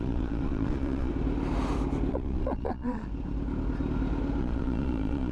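Kawasaki Z900's inline-four engine, fitted with a Racefit aftermarket exhaust, running at a steady pitch as the bike rides along. A few short sliding tones cut in about halfway through.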